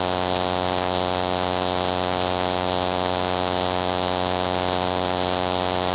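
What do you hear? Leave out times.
High-voltage power transformer humming steadily, a buzzing electrical hum with many overtones and a constant hiss above it.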